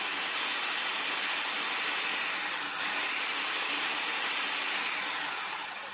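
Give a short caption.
Food processor motor running, grinding graham crackers into crumbs.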